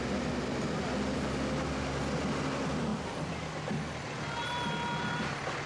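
Diesel engine of a fire tanker truck rolling slowly past, its note dropping about two and a half seconds in. A steady beeping tone comes in about four seconds in.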